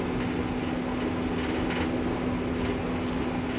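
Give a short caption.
T8K-503 tram running: a steady hum with a strong constant low tone, over which come scattered short clicks and rattles.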